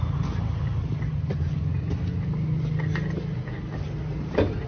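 Low steady rumble of road traffic, with one sharp click about four and a half seconds in.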